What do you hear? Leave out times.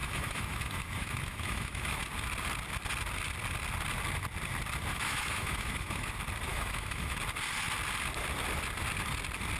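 Freefall wind rushing over a skydiver's camera microphone, a loud steady roar.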